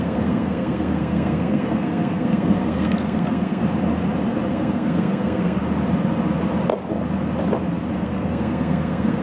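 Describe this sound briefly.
A steady mechanical hum runs throughout.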